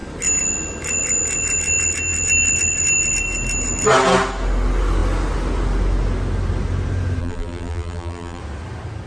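Bicycle handlebar dome bell rung rapidly over and over for about four seconds, starting about half a second in. A low rumble follows after the ringing stops.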